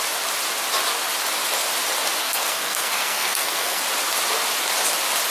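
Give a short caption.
Steady rain falling into a puddle: a constant even hiss dotted with many sharp little ticks of single drops striking the water.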